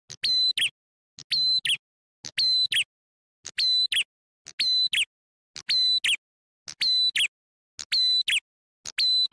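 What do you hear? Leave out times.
Looped lure recording of prenjak atas (ciblek klawu) calls.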